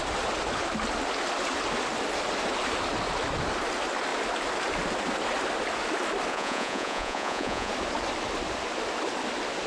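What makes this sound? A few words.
creek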